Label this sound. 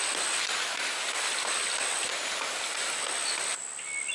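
stone knocking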